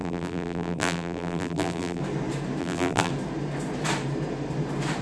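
Half a dozen light clicks and taps at irregular intervals, the sound of small objects being handled and set down on a table, over a steady low hum.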